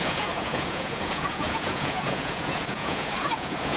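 Running noise of a 50-series passenger coach on the move, sped up: wheels clattering on the track over a steady rush, packed into a dense, even clatter.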